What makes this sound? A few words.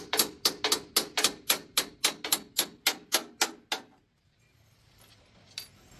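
hammer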